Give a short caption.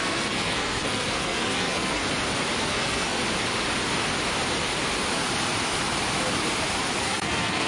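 Waterfall.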